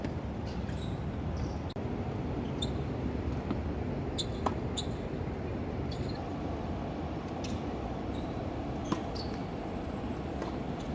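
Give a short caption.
Tennis balls struck by racquets and bouncing on a hard court.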